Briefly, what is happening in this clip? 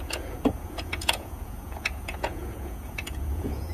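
Irregular sharp metal clicks from a hand tool tightening the bolt of the A/C line manifold fitting into the aluminum A/C compressor, about a dozen in all, over a faint low hum.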